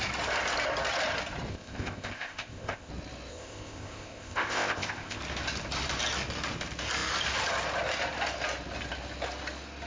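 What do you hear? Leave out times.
Excavator demolishing a timber-framed house: its diesel engine running steadily under repeated cracks, crunches and knocks of timber and debris being crushed.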